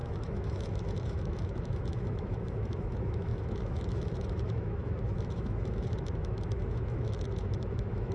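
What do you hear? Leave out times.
Cabin noise aboard a CR400BF Fuxing high-speed electric multiple unit running along the line.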